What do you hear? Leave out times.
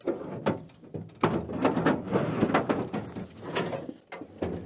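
Checker-plate aluminium box being handled and lifted out of an aluminium boat: an irregular run of metallic knocks, clunks and scrapes.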